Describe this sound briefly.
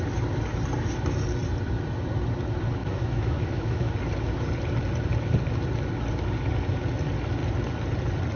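Steady noise of pork cooking in an uncovered stainless steel pot.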